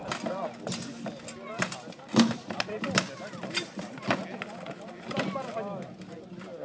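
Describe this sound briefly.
Steel one-handed swords striking shields and plate armour in a bout between armoured fighters: a quick run of sharp clashes, a dozen or more, irregularly spaced, over the murmur of spectators' voices.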